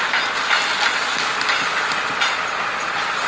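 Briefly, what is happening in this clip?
Small crawler loader running and skidding a log on a chain, its steel tracks clanking in a rapid run of knocks over the engine.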